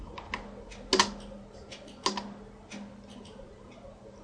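Computer keyboard typing in a few sparse keystrokes, with two louder key presses about a second and two seconds in, over a faint steady hum.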